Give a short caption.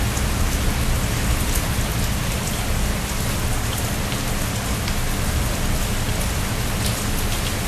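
Steady rain falling on wet pavement, with scattered drops ticking close by over a constant low city rumble.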